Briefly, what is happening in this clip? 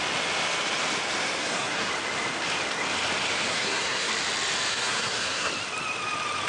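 Suzuki GSX1400's 1402 cc inline-four engine pulling uphill.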